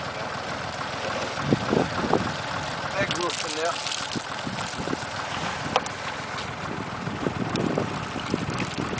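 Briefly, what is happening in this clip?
Water splashing and dripping as netfuls of roach are scooped from a tank and tipped from a landing net into a tub of water, over steady wind noise on the microphone.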